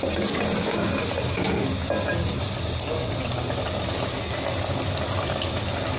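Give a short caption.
A spoon stirring and scraping a thick tomato-and-onion masala in an aluminium pot, with irregular knocks and scrapes, over a steady sizzle of the masala frying.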